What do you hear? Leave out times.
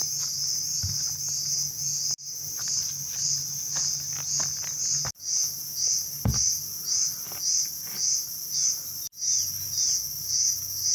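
Insect chorus.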